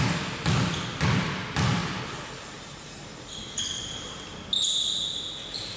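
A basketball dribbled on a hard court, four bounces at about two a second. Then a few short high-pitched sneaker squeaks and softer knocks as players move.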